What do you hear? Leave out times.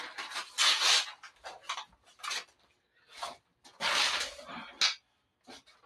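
Sublimation transfer paper and heat tape being handled and pressed down by hand.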